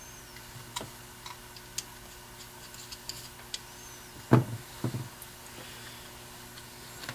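Workshop handling sounds while an old tractor starter is taken apart: a light click, then two sharp knocks about half a second apart around the middle, as a screwdriver and metal starter parts knock on the workbench.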